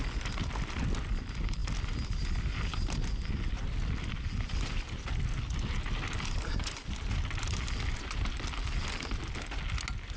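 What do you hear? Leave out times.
Mountain bike ridden fast down a rough dirt and rock trail, heard from a handlebar-mounted action camera: heavy wind buffeting on the microphone over tyres rumbling and the bike rattling on the bumps.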